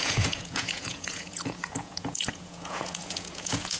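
A mouthful of crunchy breaded chicken burger being chewed close to the microphone: irregular soft crunches and wet mouth clicks.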